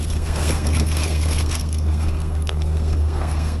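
Light ticking and rustle from a baitcasting reel winding in a small hooked trout, over a low steady hum.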